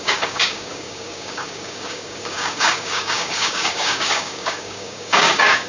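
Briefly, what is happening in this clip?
Hands rolling sticky boilie paste into balls: a couple of small knocks.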